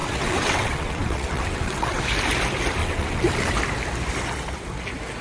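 Steady outdoor ambience of wind and choppy river water, an even rushing noise, fading out near the end.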